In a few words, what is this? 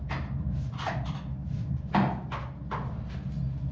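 wall work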